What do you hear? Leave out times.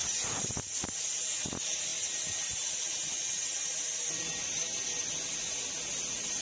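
Machine tools cutting and grinding graphite blocks.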